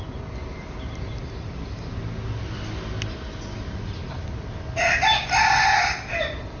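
A rooster crows once, about four and a half seconds in, lasting about a second and a half, over a steady low background rumble.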